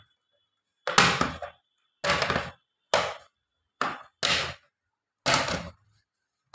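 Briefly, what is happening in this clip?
Plastic front bezel of an AOC LED monitor being pried off by hand.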